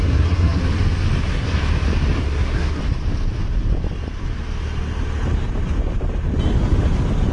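Wind buffeting the microphone over the steady low rumble of a vehicle travelling along a highway.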